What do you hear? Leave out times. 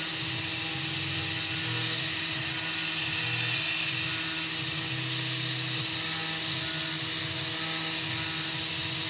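A Tormach 440 CNC mill's spindle runs a small carbide end mill through aluminum, with a steady high hiss over one steady hum.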